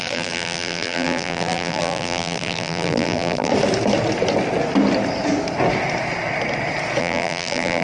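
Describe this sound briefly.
Blended onion, garlic, ginger and green chilli paste sizzling in hot oil in a nonstick wok as it is stirred with a wooden spatula.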